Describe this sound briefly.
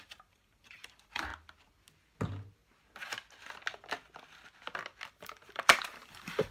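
Plastic and cardboard gift-box packaging crinkling and tearing as a boxed set of body-care bottles is unpacked by hand, with scattered knocks and clicks from the bottles and box.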